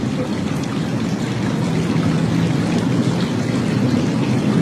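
Steady noise like falling rain.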